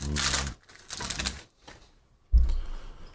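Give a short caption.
A stack of glossy Panini Prizm football cards handled and flicked through in the hand.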